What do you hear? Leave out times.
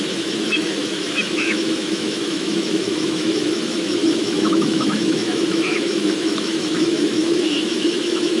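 Outdoor bush ambience: a steady low rumble with short, scattered bird chirps and a faint insect chirping at an even pace.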